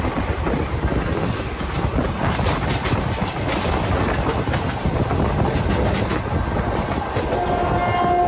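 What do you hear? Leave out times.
Coach wheels of the moving 22717 Rajkot–Secunderabad Express clattering and rumbling over the rails, heard from inside the train.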